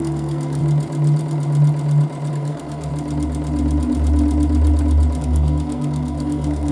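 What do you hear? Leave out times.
Domestic sewing machine running continuously while free-motion quilting, the needle stitching through the quilt layers; its hum shifts up and down in pitch as it goes.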